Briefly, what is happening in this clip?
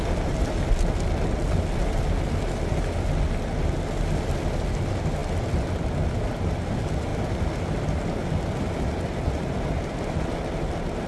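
City traffic in the rain.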